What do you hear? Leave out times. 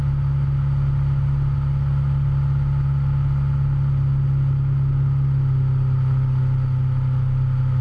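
Cessna 172's piston engine and propeller droning steadily in flight, picked up by a camera mounted outside on the airframe.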